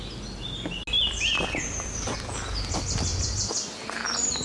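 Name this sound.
birds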